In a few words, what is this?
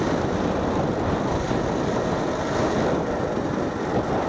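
mini bike engine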